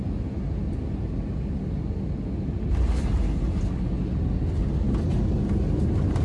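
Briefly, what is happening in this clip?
Cabin noise of an Airbus A320-200 landing.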